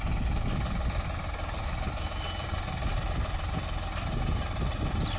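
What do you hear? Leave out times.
Diesel engine of a Solis 50 hp four-wheel-drive tractor running under load as it drags a rear blade through soil to build up a field bund.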